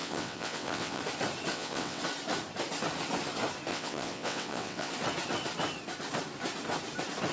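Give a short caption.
Marching samba drum band playing snare drums and large bass drums together in a fast, dense, steady rhythm.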